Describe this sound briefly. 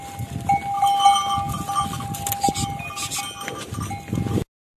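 Metal bell on a zebu cow's neck clanking over and over as the herd walks, growing fainter.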